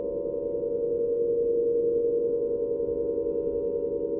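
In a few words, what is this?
aeolian harp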